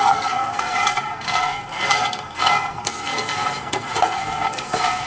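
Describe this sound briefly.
Wooden spatula stirring puffed lotus seeds (phool makhana) roasting in ghee in a pan.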